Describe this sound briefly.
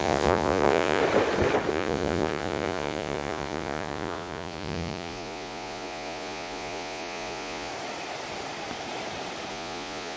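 Ocean surf breaking and washing up a flat sandy beach in a steady rush.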